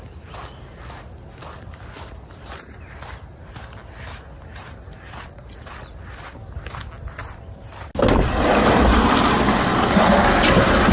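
Footsteps on a sandy trail, a steady walking pace of about two to three steps a second, over a faint steady high-pitched buzz. About eight seconds in comes a sudden loud thump, followed by a louder rushing noise for the last three seconds.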